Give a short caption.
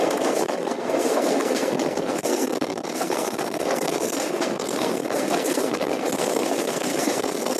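Class 37 diesel locomotive D6700 hauling a train, its English Electric V12 engine running steadily under the rumble and clatter of wheels on the rails, heard from an open carriage window just behind it.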